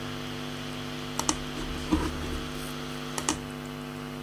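A few faint clicks, two quick pairs about two seconds apart, over a steady low electrical hum.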